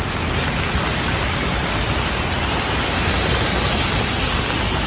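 Steady rush of a flooded urban stream's fast, churning floodwater: a constant even noise, strongest in the low range.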